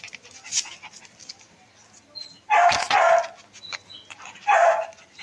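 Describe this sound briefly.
Excited puppy barking.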